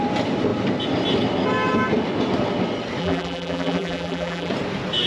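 Kolkata two-car electric tram rumbling along its street rails as it passes, amid steady traffic noise. A vehicle horn sounds briefly about one and a half seconds in, and another short horn toot comes near the end.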